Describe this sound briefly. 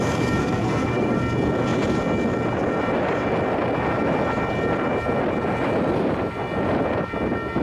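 Railroad grade-crossing bell ringing steadily over wind noise on the microphone and the low rumble of the departing freight train.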